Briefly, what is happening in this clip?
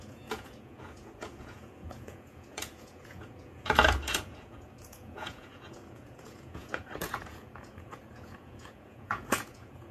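Hard plastic robot-kit parts clicking and tapping as they are handled and trimmed with a hobby knife: scattered light clicks.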